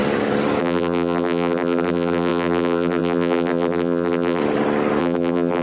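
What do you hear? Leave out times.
A small fishing boat's motor running at a steady speed as the boat moves along, with the rush of water and wind. The engine holds one constant pitch throughout.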